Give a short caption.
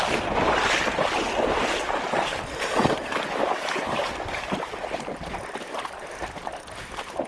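Steady rush of river water with wind buffeting the microphone, broken by scattered knocks and rattles from handling the fishing rod and spinning reel.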